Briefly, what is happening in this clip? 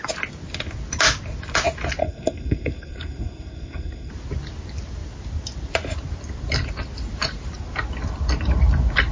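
Thin clear plastic blister tray crackling and clicking as fingers flex it and press a gummy out of its cavity.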